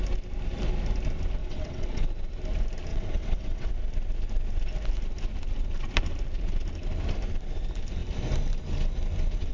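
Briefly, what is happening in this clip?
A small city bus running slowly, heard from inside.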